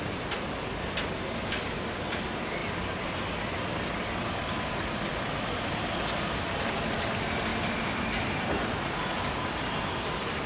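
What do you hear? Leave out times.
Congested city traffic with a bus engine running close by, a steady dense noise.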